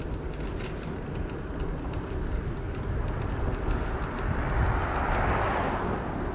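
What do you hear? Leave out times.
Wind rumbling over the microphone of a head-mounted action camera on a moving bicycle.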